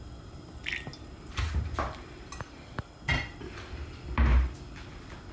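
A few sharp clinks and knocks of cookware as cooking oil is poured into a deep metal kadai, the loudest about four seconds in.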